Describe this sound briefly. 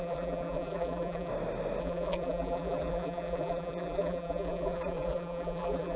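Steady drone of a diesel train's engine idling at a station platform.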